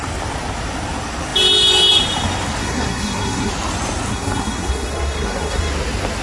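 A car horn gives one short toot about a second in, over a steady low rumble of traffic and wind on the microphone.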